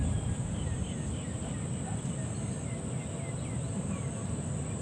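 Rural outdoor ambience: a steady high-pitched insect drone, with a bird giving short, repeated descending chirps and a low rumble underneath.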